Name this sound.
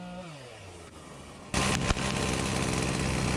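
chainsaw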